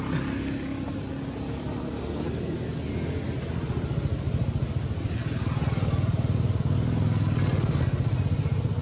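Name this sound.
vehicle engine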